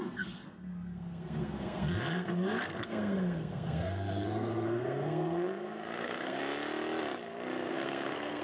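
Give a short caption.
Performance car engines revving, the pitch climbing and falling.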